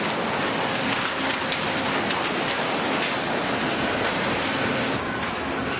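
Lumber crib stacker running: a steady, dense mechanical clatter of the transfer deck and moving boards, with scattered knocks. It gets a little quieter about five seconds in.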